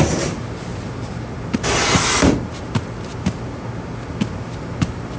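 Sliding room door sliding open with a short rush of noise about two seconds in, followed by a few separate light, sharp taps.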